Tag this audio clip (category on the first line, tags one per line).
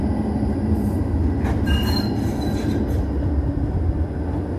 Sound effects > Vehicles
Tampere
field-recording
traffic
tram
city